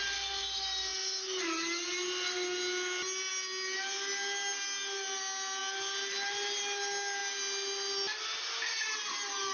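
Handheld rotary tool running at high speed with a steady whine as its bit cuts through the dryer's plastic blower wheel to free it from the motor shaft. The pitch sags briefly under load about one and a half seconds in and again near the end.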